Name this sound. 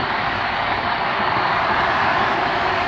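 jet airliner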